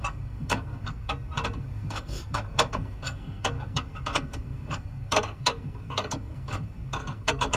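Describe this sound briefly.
Irregular metallic clicking and rattling of a hand tool being worked at the car's wheel, over a steady low hum.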